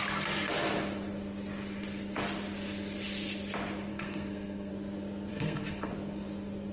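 A few light clicks and taps of a plastic ruler and pencil on paper on a tabletop as a line is drawn, over a steady low hum.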